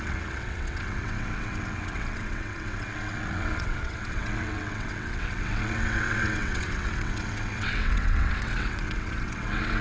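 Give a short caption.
Snowmobile engine running under load while ploughing through deep powder snow, its revs rising and falling again and again.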